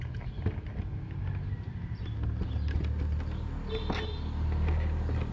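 Hard plastic clicks and light knocks as a motorcycle windscreen is handled and fitted onto the fairing, the sharpest click about three and a half seconds in, over a steady low rumble.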